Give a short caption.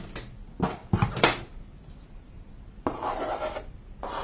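Chalk scratching on the chalkboard side of a wooden tabletop board in short strokes, in several clusters.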